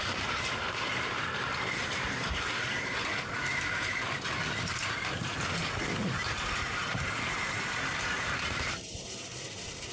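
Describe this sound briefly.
Battery-powered Plarail toy train running on plastic track.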